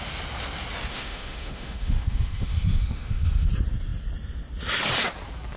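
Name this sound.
firework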